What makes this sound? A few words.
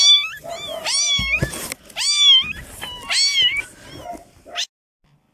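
kitten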